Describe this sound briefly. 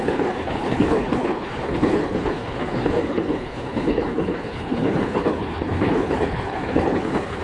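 Electric commuter trains passing close by: wheels clatter steadily over the rail joints as a Tokaido Line E231 series train runs below.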